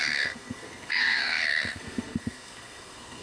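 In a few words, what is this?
bird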